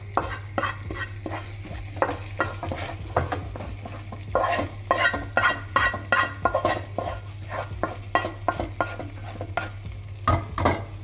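Wooden spatula scraping fried grated coconut out of a metal frying pan into a stainless-steel pot of curry: quick, irregular scrapes and knocks of wood on metal, then stirring in the pot.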